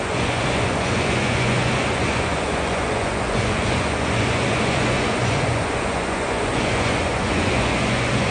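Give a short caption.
Concept2 air rowing machine worked hard.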